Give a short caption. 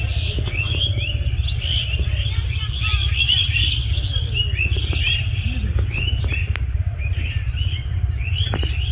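Many small birds chirping continuously in quick, short notes, over a low steady rumble, with a few sharp clicks.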